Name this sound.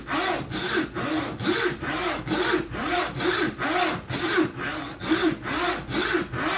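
hand saw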